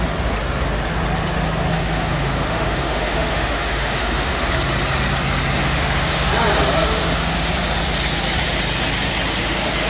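A steady low mechanical hum over a constant noisy background, with faint voices audible around the middle.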